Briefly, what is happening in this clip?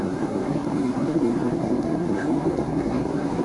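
Airplane cabin noise in flight: a steady engine drone with a constant low hum over an even rushing noise, unchanging throughout.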